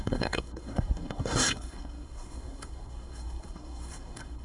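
Close handling noise as a handheld camera is moved about: a few sharp knocks and a short rustling scrape in the first two seconds. After that, a quiet steady hum with a few faint ticks.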